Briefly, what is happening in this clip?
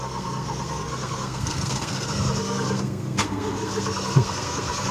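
A stalled car's engine being cranked by its starter motor without catching.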